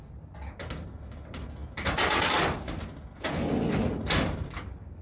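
Metal shed door and its hasp hardware being handled by hand: a few light clicks, then two noisy scrapes about one and a half and three seconds in, the second one longer.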